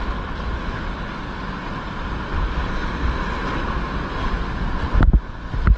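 Whitewater rapids rushing steadily around a kayak. About five seconds in, the boat punches into a breaking wave and water splashes over the bow and onto the camera, with two loud muffled thumps.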